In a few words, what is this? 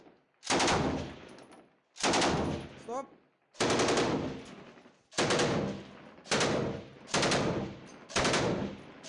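machine gun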